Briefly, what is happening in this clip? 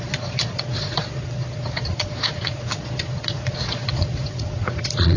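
Close-up chewing of a soft cream-filled doughnut: many quiet, wet mouth clicks and smacks.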